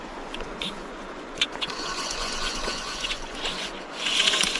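Fly line being stripped in by hand through the rod guides while playing a hooked trout: several short hissing rasps, the longest about four seconds in, over a steady rush of river water.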